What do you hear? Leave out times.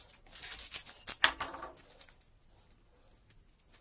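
Adhesive tape being pulled off its roll in repeated short rasping pulls, mixed with sharp clicks and taps from handling.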